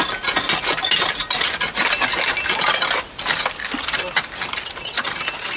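Hand tools (trowels and small picks) scraping and tapping in dry, stony soil during excavation: irregular clicks and scrapes, with a couple of sharper knocks about half a second in.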